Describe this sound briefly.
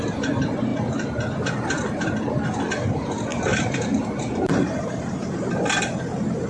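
Lorry on the move, heard from inside its cab: a steady running noise with scattered light clicks and rattles.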